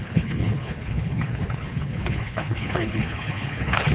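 Steady low rumble of a moving car with wind buffeting, heard from inside the car.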